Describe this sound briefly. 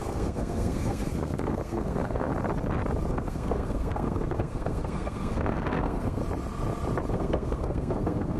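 Wind rushing over the microphone of a riding motorcycle, with the engine running steadily underneath.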